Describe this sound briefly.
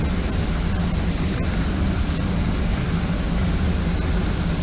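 Paint booth airflow running with a steady low rumble, under the air hiss of a spray gun applying paint.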